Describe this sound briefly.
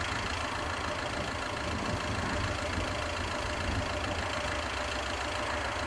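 A vehicle engine idling steadily, a continuous low rumble.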